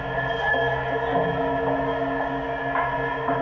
Kottbusser Tor, Kreuzberg, Berlin - railing, metal structures, contact